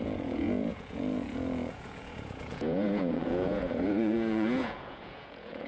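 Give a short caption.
KTM 300 EXC two-stroke enduro motorcycle engine revving up and down again and again under blips of throttle while climbing and descending rough dirt.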